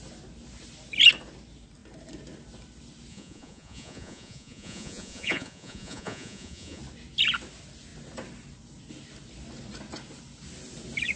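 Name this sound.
budgerigar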